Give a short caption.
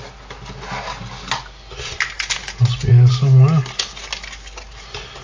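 Small plastic zip bags of screws crinkling as they are picked up and shuffled about, with many small clicks of the screws and bags on the bench. The sound comes and goes.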